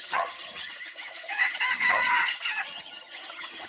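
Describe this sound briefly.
A flock of wild-type chickens clucking as they feed, with roosters crowing several times.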